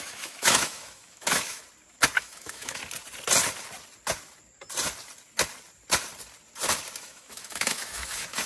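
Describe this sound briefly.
Machete cutting dry sugarcane leaves and stalks.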